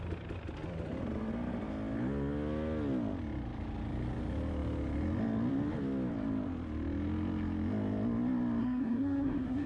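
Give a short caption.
Off-road motorcycle engine revving up and down over and over as the throttle is worked on rough ground, with overlapping engine notes at times.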